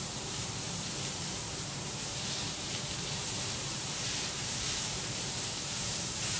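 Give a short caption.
Cubes of wagyu steak sizzling on a hot steel teppanyaki griddle as they are cut and turned. The sizzle swells and eases, with a steady low hum beneath.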